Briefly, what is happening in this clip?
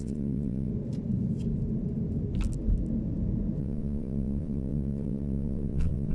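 Steady low rumble of a car driving slowly, engine and tyre noise heard from inside the cabin, with scattered faint ticks.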